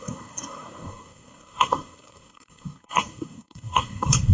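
A few faint, separate clicks of a computer mouse and keyboard: a quick pair a little under two seconds in, then several more spaced out towards the end.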